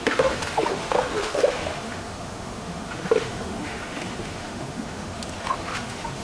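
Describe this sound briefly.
A hooked carp splashing and thrashing at the water's surface in irregular bursts.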